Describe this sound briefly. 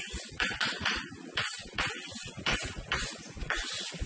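Chalk tapping and scratching on a chalkboard as an expression is written.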